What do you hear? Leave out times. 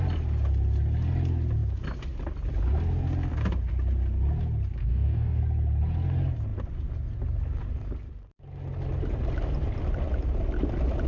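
4x4 SUV engine running under load on a rough dirt track.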